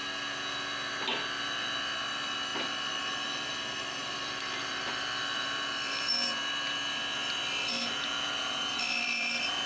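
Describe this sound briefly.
Taft Pierce reciprocating surface grinder running, its abrasive wheel grinding a steel block with a steady whine.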